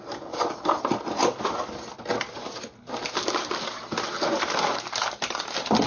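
A cardboard box being opened by hand and a plastic-wrapped UV LED light pulled out of it: irregular crinkling of the plastic wrap and scraping of cardboard, with a short lull about three seconds in.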